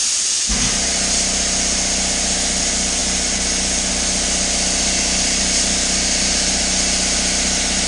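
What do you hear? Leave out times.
Air spray gun hissing steadily as paint is sprayed.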